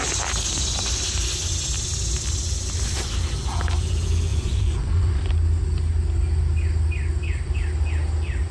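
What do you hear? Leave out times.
Outdoor yard sounds.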